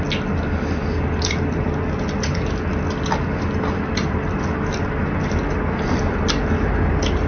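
Close-up eating sounds: a person biting and chewing grilled chicken held in the hands, with many short wet clicks from the mouth scattered throughout. A steady low hum runs underneath.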